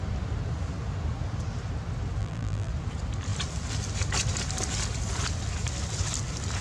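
Dry leaves and grass crackling and rustling, with a run of sharp irregular crackles starting about halfway in, over a steady low wind rumble on the microphone.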